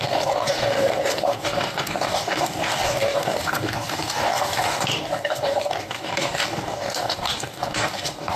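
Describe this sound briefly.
Wooden spoon stirring thick spinach soup in a stainless steel pot: wet sloshing and squelching of the leaves and stew, with scattered clicks and knocks of the spoon against the pot.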